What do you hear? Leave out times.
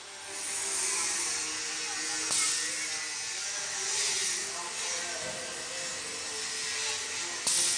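Compressed air blown through a refrigerator evaporator's channels to flush out trapped water and oil: five sudden loud blasts of hiss as the held-back air is let go, each fading into a steadier hiss.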